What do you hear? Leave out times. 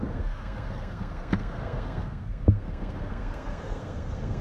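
Loaded Icarus longboard rolling and carving over asphalt: a steady wheel rumble mixed with wind noise on the camera microphone, and several irregular sharp knocks.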